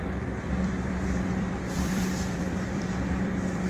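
A steady low mechanical hum, with faint rustling about halfway through.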